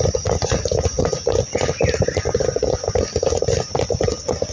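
Footballs being tapped quickly and repeatedly by several players' feet on grass in a ball-touch drill: an uneven run of light thuds, several a second.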